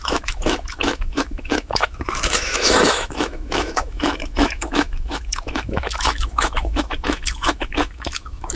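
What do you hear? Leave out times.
Close-miked eating: rapid crisp crunches from biting into and chewing crunchy food.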